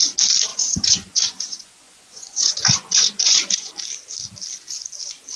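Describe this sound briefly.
Paintbrush dabbing thick acrylic paint onto bubble wrap.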